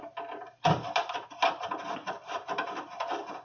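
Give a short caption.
Screwdriver backing a small screw out of the audio pass-through board's mounting in a PC's metal case: a run of faint, quick clicks and scrapes.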